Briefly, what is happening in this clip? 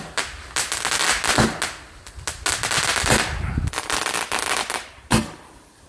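Black Cat 10-shot Roman candle firing its shots one after another.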